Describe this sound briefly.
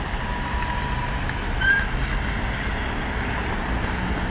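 Wind rumble on a bicycle-mounted camera's microphone while riding in city traffic, with the sound of passing vehicles.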